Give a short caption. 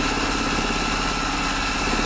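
Juki sewing machine running steadily at speed, its needle stitching rapidly through the layers of a quilt: a fast, even mechanical clatter.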